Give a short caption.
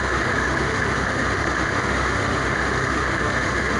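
An engine idling steadily, a low even drone.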